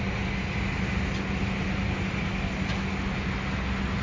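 A steady mechanical hum: one even low drone that does not change, over outdoor background noise.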